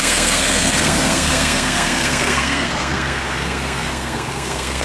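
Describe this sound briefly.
A BMW Z3 roadster drives past on a soaked road with a low engine hum, its tyres hissing through the standing water.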